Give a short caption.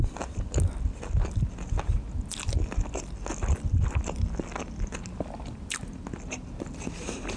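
Close-miked chewing of a mouthful of sushi roll topped with chuka seaweed salad: irregular crunching and clicking mouth sounds, with a few louder crunches scattered through.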